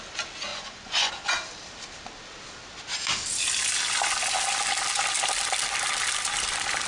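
A pancake sizzling in a cast-iron skillet, the sizzle coming in about three and a half seconds in, just after a few soft knocks and one sharp click.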